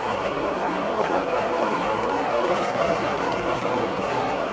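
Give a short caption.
Steady in-cabin drone of a 1987 Dodge Daytona Shelby Z cruising at part throttle: its 2.2 L Turbo II four-cylinder engine humming under tyre and wind noise.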